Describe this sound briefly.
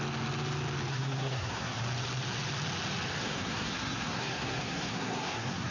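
Several stock full-size demolition derby cars' engines running and revving together, their pitches rising and falling again and again over a loud, steady din.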